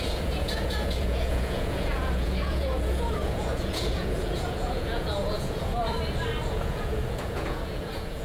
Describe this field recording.
in the Fried noodle shop, Traffic sound